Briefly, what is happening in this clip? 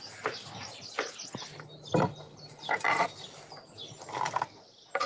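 A kitchen knife slicing onions on a wooden cutting board.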